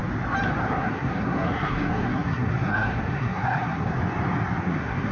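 Geese honking a few short times, over a steady low rumble.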